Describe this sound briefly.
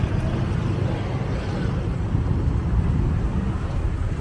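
Steady low rumble of street traffic and roadside ambience, with no distinct events standing out.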